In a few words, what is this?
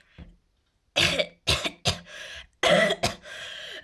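cough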